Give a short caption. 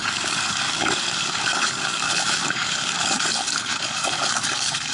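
Water spurting in a thin, steady jet from a small leak in a black plastic water pipe.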